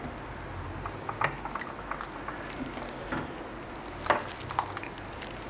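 A ladle scooping thick soup from a steel pot and pouring it into a ceramic bowl, with scattered light clinks and knocks of the ladle against the pot and bowl, the sharpest about four seconds in, over a steady low hum.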